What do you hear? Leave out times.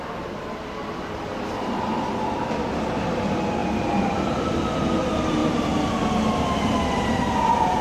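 Kobe Municipal Subway 3000 series train braking into a station, its Hitachi GTO-VVVF inverter whining in several tones that fall steadily in pitch as it slows.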